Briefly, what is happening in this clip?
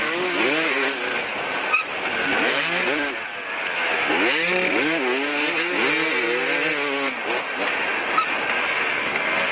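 KTM 380 two-stroke dirt bike engine being ridden hard, its pitch climbing and dropping again and again with each twist of the throttle and gear change.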